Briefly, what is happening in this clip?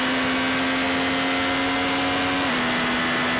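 GP2 racing car's Mecachrome V8, heard onboard at full volume.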